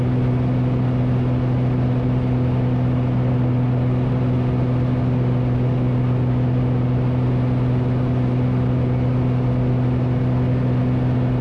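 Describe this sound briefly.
A steady low mechanical hum at one unchanging pitch with its overtones, like a motor running at constant speed.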